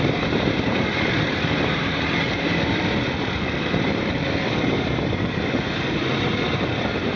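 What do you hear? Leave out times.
Quad bike (ATV) engine running as it is ridden along a dirt track.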